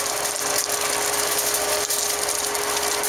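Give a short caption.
Industrial waste shearer-shredder system running loud and steady.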